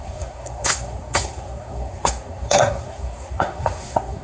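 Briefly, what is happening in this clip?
Knife work on a cutting board while black sea bream are being cut open: scattered, irregular sharp clicks and taps of the blade and fish on the board.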